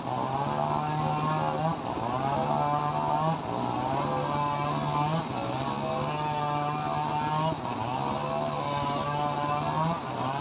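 Engine-driven homemade circular sawmill running while sawing a teak log, a loud steady mechanical drone. Its pitch dips and recovers every second or two as the blade takes the load of the cut.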